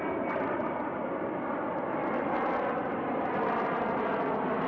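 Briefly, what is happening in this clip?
C-17 Globemaster III transport jet flying low overhead, its four turbofan engines giving a steady, loud roar with a slowly shifting hollow tone as it passes.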